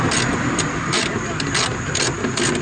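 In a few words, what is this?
ratchet wrench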